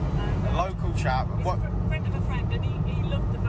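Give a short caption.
Suzuki Carry kei truck's small engine pulling along the road, heard from inside the cab as a steady low drone mixed with road noise.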